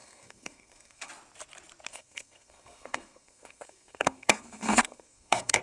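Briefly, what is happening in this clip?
Footsteps crunching on loose ground, with scattered clicks and rustles.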